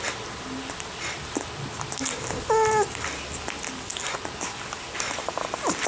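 18-day-old rough collie puppies making small sleep noises: a short whimper about two and a half seconds in and a sharper squeak a few seconds later, among scattered small clicks.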